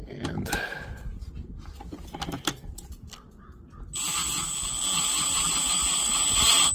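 Milwaukee Fuel brushless cordless driver running a bolt into the charge port assembly: a steady high whine starting about four seconds in and stopping abruptly about three seconds later. A few light handling clicks come before it.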